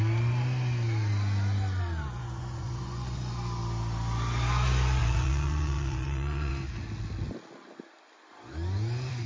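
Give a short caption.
2019 Kawasaki Ninja ZX-6R's inline-four engine running at low speed during a slow full-lock turn. Its note swells up and falls back several times as the throttle is worked against a slipping clutch.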